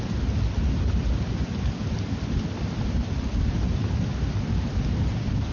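Steady rain falling, an even hiss of drops, over a low, fluctuating rumble.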